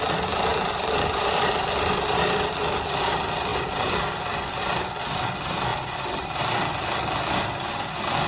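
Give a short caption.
Manual chain hoist being worked by hand: the steel chain rattles and clatters continuously through the hoist as the hung boat hull is shifted.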